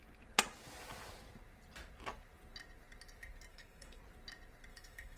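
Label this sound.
drinking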